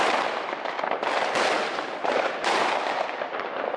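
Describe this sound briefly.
Many fireworks going off at once: a dense, continuous barrage of bangs and crackles with no gaps.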